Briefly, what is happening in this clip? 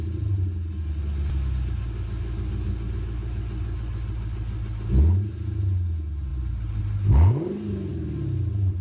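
Lexus IS F's 5.0-litre V8 through Flowmaster Super 40 mufflers.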